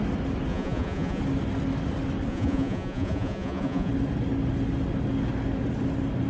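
Loaded luggage trolleys rolling across a hard terminal floor: a steady rumble with a low, even hum running under it.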